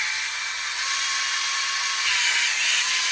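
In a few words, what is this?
hair dryer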